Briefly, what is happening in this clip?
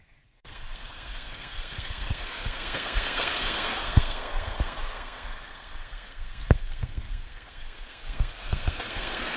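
Small sea waves washing and foaming over shoreline rocks.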